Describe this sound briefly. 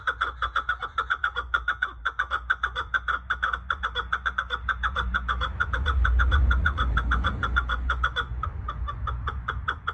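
Chukar partridge calling.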